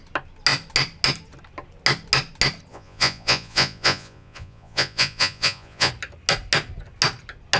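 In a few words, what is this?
chisel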